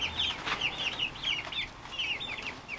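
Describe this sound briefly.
Young chickens, a few weeks old and still partly downy, peeping steadily.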